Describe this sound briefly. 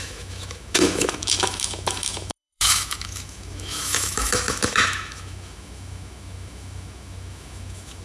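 Small plastic pots being handled and opened, with sharp clicks as their lids come off and short rustles as glitter and sequins are tipped out, in a string of separate short sounds at irregular intervals.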